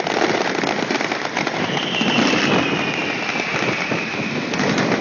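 Aerial fireworks bursting in quick succession, a dense run of booms and crackling, with a long whistle starting about two seconds in that slowly falls in pitch.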